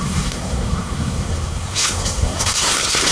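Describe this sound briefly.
Footsteps crunching and rustling through grass and dry leaves.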